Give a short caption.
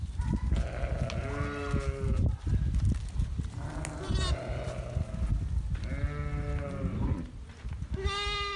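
Najdi sheep, ewes and lambs, bleating many times, some calls low and some much higher.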